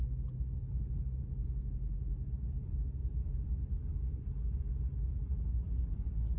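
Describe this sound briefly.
Vehicle engine and tyres rumbling steadily inside the cabin while driving a dirt trail.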